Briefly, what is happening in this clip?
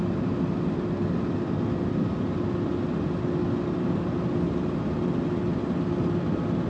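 Utility bucket truck's engine running steadily at a constant speed, a continuous even hum with no revving.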